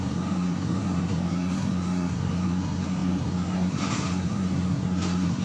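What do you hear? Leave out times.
Heavy construction machinery engine running steadily at constant speed.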